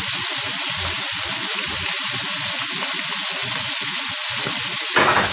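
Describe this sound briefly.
Catfish fillets frying in melted butter and blackening seasoning in a very hot cast iron skillet: a steady sizzle as the butter blackens the fish.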